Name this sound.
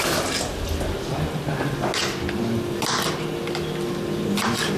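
knife chopping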